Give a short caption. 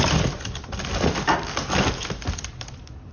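Cardboard boxes being shifted and pulled out of a pile.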